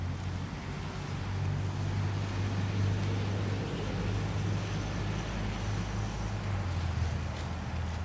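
Steady low hum of a vehicle engine running, over an even background hiss.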